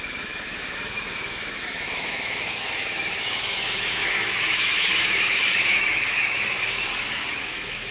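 Small engine of a market grinding mill running steadily, with the rushing noise of the mill at work. It grows louder past the middle and eases off near the end.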